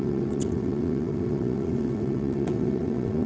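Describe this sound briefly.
Interior of a LiAZ-6274 battery-electric bus under way: steady electric drive hum and tyre and road rumble.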